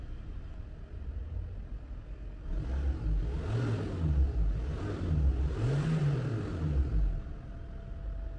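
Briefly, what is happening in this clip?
Range Rover Velar D240's 2.0-litre four-cylinder turbodiesel heard at the exhaust, idling.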